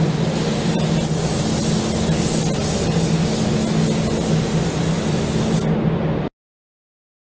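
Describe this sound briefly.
Steady hiss of a gravity-feed paint spray gun, over a steady low hum from the paint booth's air handling.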